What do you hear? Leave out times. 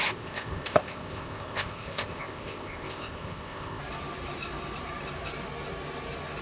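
Potatoes being slid by hand across the slicing blade of a metal box grater, cutting thin slices.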